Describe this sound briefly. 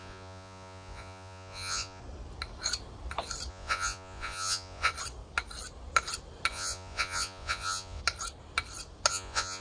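Knife blade honed on a steel sharpening rod in quick alternating strokes, each a short metallic scrape with a slight ring.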